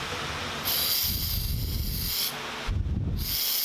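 Aerosol can of volatile engine cleaner spraying onto water in a bowl: a hissing spray lasting about a second and a half, then a second, shorter burst near the end, with low rumbles underneath.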